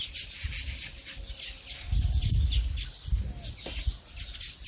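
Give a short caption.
Birds chirping steadily in the background.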